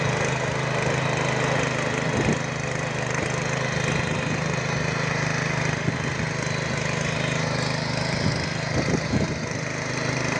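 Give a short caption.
BG1000B-2 walk-behind rotary tiller running steadily under load, its small engine droning while the tines churn through soil, with a few sharp clicks later on.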